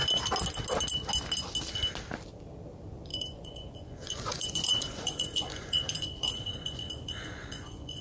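A dog's collar jingling as the dog moves about searching, quick metallic clinks with a ringing tone, in two spells with a short pause about two and a half seconds in.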